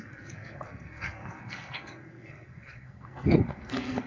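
Small Yorkshire terrier making faint whimpering noises, then a short, loud burst of sound about three and a half seconds in, followed by a few sharp clicks.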